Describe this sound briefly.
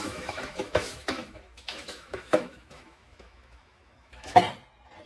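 Cardboard boxes and packaging being handled: irregular rustles, scrapes and knocks.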